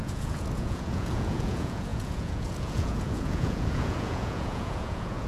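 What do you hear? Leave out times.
Ocean surf breaking and washing over a pebble beach, with wind buffeting the microphone as a steady low rumble.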